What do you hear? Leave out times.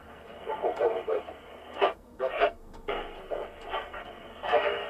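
A man's voice over a two-way radio, narrow and tinny, in four bursts that each start and stop abruptly: a banksman talking the tower crane operator through a lift. A steady low hum runs underneath.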